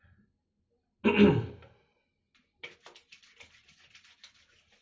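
A short vocal sound about a second in, then from about three seconds on a run of faint, quick, sticky crackles: hands working a water-soluble gel-type pomade.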